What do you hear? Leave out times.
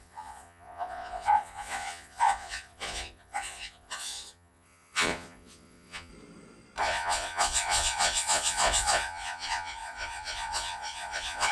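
Lemon cream mixture of egg, sugar and lemon juice poured into a metal saucepan.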